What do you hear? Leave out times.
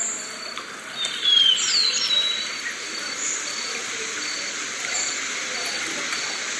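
Forest night ambience.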